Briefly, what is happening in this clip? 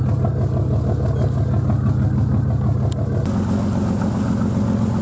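Fishing boat's engine running steadily under way, a loud low drone, with the sea rushing past the hull.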